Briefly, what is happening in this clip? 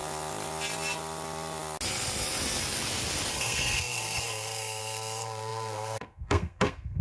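Chainsaw running and cutting wood, its engine note dropping and rising several times as it bites and revs.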